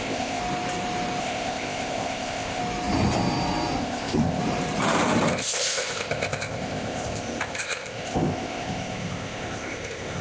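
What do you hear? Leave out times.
An 18-cavity PET preform injection moulding machine running in production. Its drive gives a steady mechanical hum with two constant tones.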